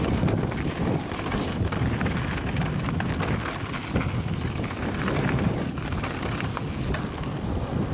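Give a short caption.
Wind buffeting an action camera's microphone as a mountain bike descends a rough dirt and gravel trail at speed, with tyres crunching over stones and the bike rattling and clattering over bumps throughout.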